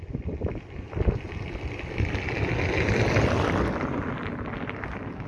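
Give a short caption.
Wind buffeting the microphone over the low rumble of a receding freight train.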